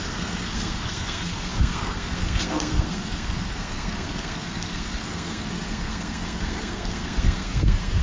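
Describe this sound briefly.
Steady trickling and flowing of swimming-pool water along the pool's edge.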